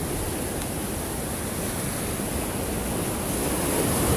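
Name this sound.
ocean waves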